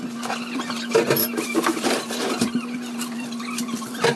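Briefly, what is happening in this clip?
Ceramic plates and dishes being picked up and stacked while the table is cleared: a handful of light clinks and knocks with small scraping and rustling between them. A steady low hum runs underneath.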